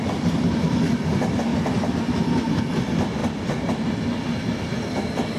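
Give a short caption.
Stadler KISS double-deck electric train (SBB RABe 511) running in past the platform, getting louder as it approaches. Its wheels clatter and rumble over the track, with a steady high whine and a lower whine that slowly falls in pitch.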